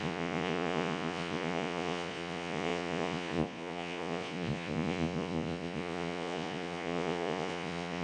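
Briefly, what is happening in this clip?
Freightliner Class 66 diesel locomotive passing close.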